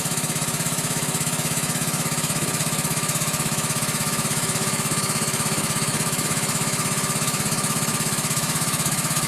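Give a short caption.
A wooden river longboat's engine running steadily under way, a continuous low drone.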